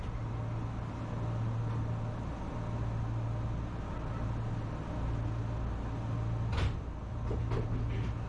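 Steady low hum of an electric train standing at a platform, heard from the driver's cab, with a single sharp knock about six and a half seconds in.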